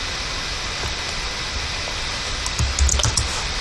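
A few keystrokes on a computer keyboard about three seconds in, over a faint steady room hiss.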